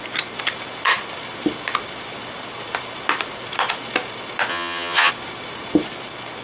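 Tight-fitting plastic back cover of a Sony Xperia Sola snapping into place as it is pressed on around its edges: about a dozen sharp clicks at irregular intervals, the loudest about a second and a half and five seconds in.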